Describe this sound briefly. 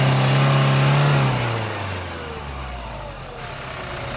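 Hyundai Grand Starex turbocharged engine idling with a whistling 'hoo' tone that wanders up and down in pitch.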